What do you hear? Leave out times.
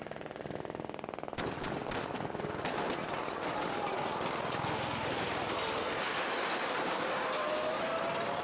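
Stunt vehicles speed past with a fast even pulsing.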